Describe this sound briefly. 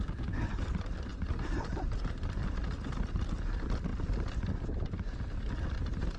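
Dartmoor Hornet hardtail mountain bike clattering and rattling over rough, bumpy trail at speed, with wind rushing over the camera microphone as a steady low rumble.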